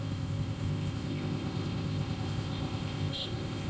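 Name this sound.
crossing alarm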